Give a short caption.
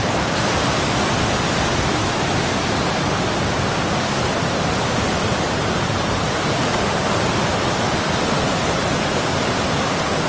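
The River Severn rushing fast just below a weir, swollen and brown, churning through standing waves and white water: a steady, unbroken rush of water.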